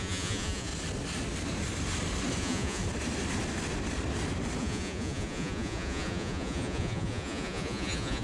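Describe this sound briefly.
Freight train cars rolling steadily over a railway bridge: a continuous low rumble with the clickety-clack of wheels over rail joints.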